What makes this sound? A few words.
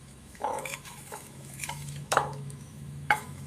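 spoon stirring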